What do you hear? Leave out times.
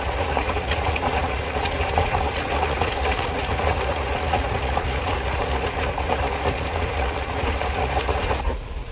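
Paper crinkling and crackling as the paper layer of a disposable transit card is peeled off its RFID inlay by hand.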